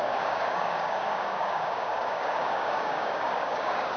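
Large audience cheering and laughing, a steady wash of crowd noise with no single voice standing out.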